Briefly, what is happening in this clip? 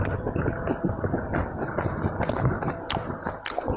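A person eating chicken curry by hand, chewing with scattered sharp clicks, close to a clip-on microphone.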